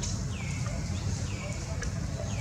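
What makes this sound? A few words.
animal call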